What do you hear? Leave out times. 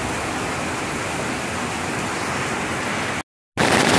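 Heavy rain falling steadily on roofs and floodwater.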